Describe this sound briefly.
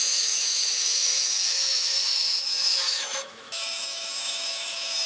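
Vertical band saw cutting through aluminum tubing as the pipe is rolled against the blade: a steady, high-pitched rasping cut with a whine that slowly falls in pitch.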